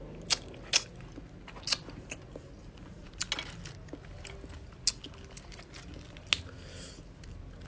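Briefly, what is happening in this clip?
Raw crab being bitten and chewed close to the microphone, its shell cracking and crunching between the teeth in sharp, irregular snaps throughout.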